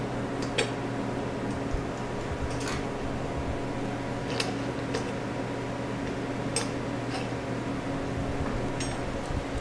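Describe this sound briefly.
Scattered light metallic clicks and clinks as small metal parts are handled at a snowblower's wheel hub, about ten over the stretch at uneven intervals, over a steady hum.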